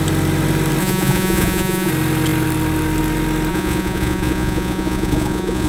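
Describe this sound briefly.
1973 Hoover Senior upright vacuum cleaner running over carpet: a steady motor hum with a sustained whine.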